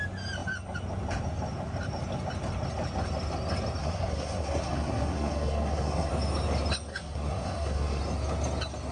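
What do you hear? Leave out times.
Crawler bulldozer's diesel engine running steadily under load as it pushes sand, with the rumble dipping briefly a few times and short high squeals now and then.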